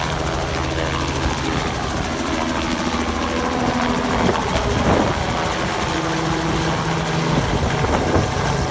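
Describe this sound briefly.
Light helicopter flying low overhead.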